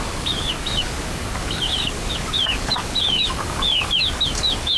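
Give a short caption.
Chickens calling.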